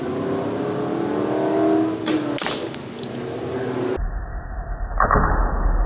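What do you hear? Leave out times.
A recurve bow shot.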